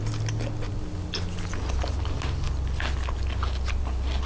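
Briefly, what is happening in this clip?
Close-miked chewing and biting of Japanese food (sushi, sashimi, tempura, edamame).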